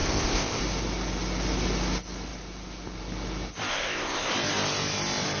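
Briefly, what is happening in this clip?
A steady low machine hum.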